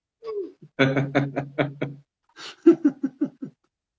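Two men laughing in three short bursts of chuckling, the middle one the longest.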